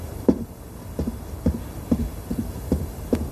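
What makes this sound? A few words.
thumps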